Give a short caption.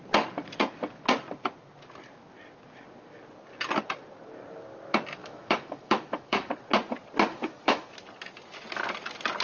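Hard plastic wheels and body of a toddler's ride-on tricycle clicking and rattling on concrete as it is pushed along.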